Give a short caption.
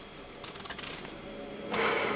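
Knife peeling a raw potato: short, irregular scraping strokes of the blade through the skin, growing louder.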